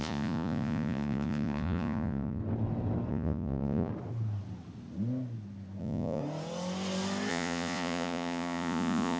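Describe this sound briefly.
Rally cars passing one after another at speed on a gravel stage, their engines revving high and dropping again and again as they shift gears and lift for corners, with bursts of tyre and gravel noise.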